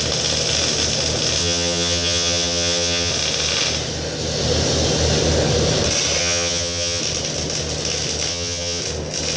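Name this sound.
welder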